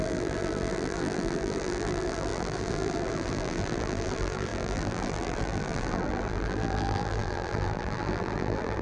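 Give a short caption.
Sodi kart's engine running at racing pace, its pitch rising along the straights and dipping through the corners, over a heavy low rumble of wind on the onboard microphone.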